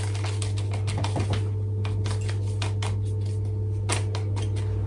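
A plastic sachet crinkling and crackling in the hand as powdered cookie mix is shaken out of it into a ceramic mug: a run of irregular light ticks over a steady low hum.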